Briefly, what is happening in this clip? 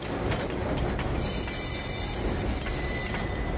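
Passenger train cars rolling around a curve.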